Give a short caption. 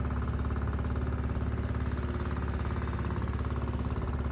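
Engine of a small wooden fishing boat running steadily under way, with a fast, even beat.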